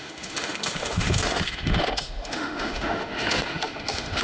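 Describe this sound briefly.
Sharp clicks and knocks at irregular intervals.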